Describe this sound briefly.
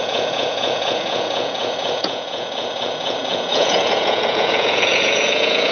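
Radio-controlled Scania 8x8 tipper truck with a sound module playing a diesel engine running.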